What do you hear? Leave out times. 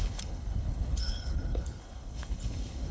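Hatchet striking and splitting wood on a chopping block: a few sharp knocks.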